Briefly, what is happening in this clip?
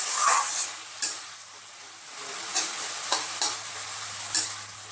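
Metal spatula scraping and stirring chopped snake gourd in a steel kadai.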